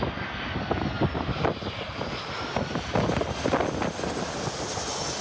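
Airbus A340-300's four CFM56 jet engines running at approach power as the airliner passes low overhead with gear down: a loud, steady jet noise with a thin whine that slides down in pitch, and a higher whine that grows near the end.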